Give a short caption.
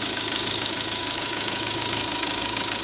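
Renault 1.9 dCi diesel engine idling with a fast, steady clatter. It is the noise that the owner says appeared after he changed the engine oil from Elf to Shell.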